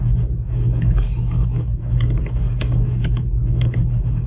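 Steady low hum with scattered light clicks and taps.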